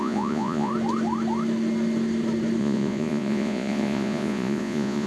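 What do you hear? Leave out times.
A fire truck's engine running at a steady pitch.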